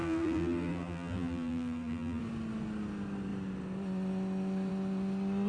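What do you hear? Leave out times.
BMW S1000RR inline-four race engine heard onboard at speed.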